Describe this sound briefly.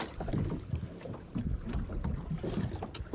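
A freshly landed walleye flopping on the aluminum floor of a small boat: a run of irregular sharp knocks and slaps, with wind rumble on the microphone.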